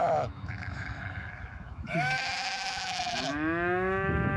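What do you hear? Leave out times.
Sheep bleating, about nine calls from several animals with quiet gaps between.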